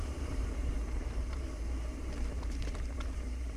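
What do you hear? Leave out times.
Wind rumbling on the camera microphone over the rattle of a Cannondale Trigger mountain bike riding fast down dry dirt singletrack, with sharp knocks as the bike hits bumps.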